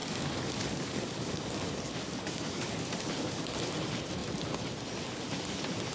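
Reading 4-8-4 steam locomotive No. 2102 and its passenger train under way: a steady, dense rumble with scattered crackling clicks and no distinct exhaust beats.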